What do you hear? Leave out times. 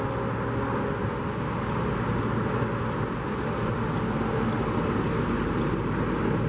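Motor engines running over a steady outdoor rumble, several engine notes rising, falling and taking over from one another.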